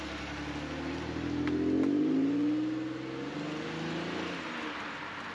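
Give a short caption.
Pontiac Grand Am GT's 3.4-litre V6 exhaust through a Borla muffler as the car accelerates away.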